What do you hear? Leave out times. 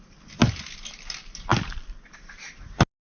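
A hand pick striking hard, stony soil in a slow, steady rhythm.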